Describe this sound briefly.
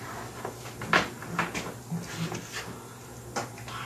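Handling noise of an acoustic guitar being picked up and its strap slung on: scattered faint knocks, clicks and rubbing, a few of them louder.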